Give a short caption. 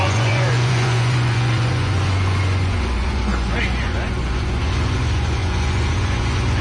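Engine of an off-road vehicle running as it drives over rough ground.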